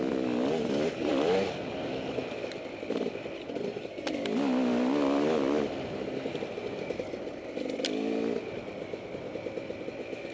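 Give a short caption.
Off-road motorcycle engine revving up and easing off again and again as it is ridden, with a few sharp knocks.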